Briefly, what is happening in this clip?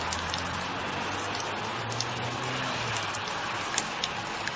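Steady rain falling, with scattered single drops landing close by.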